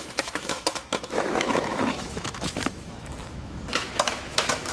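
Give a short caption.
Skateboard on hard ground: scattered sharp clacks and knocks of the board.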